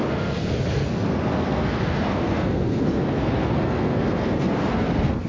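Wind buffeting the microphone of a camera carried down a ski slope: a loud, steady low rumble with a brief dip about five seconds in.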